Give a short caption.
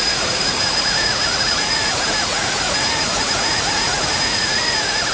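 Dremel rotary tool on a flex shaft running with a steady high-pitched whine while a fine diamond burr grinds detail into a small piece of pine.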